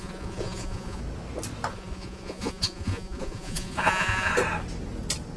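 Low room noise at a restaurant table, with a few light clicks of brass makgeolli bowls and dishes against the table, and a brief rushing noise about three and a half seconds in, lasting under a second.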